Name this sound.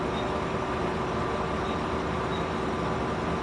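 engine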